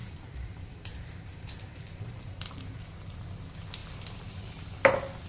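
Besan-battered stuffed green chillies (mirchi vada) deep-frying in hot oil: a steady sizzle with scattered small pops and crackles. A single sharp click about four and a half seconds in.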